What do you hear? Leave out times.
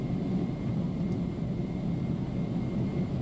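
Steady in-flight cabin noise of a Boeing 777-300ER heard from a window seat beside the engine: the rush of airflow and the hum of its GE90-115B turbofans.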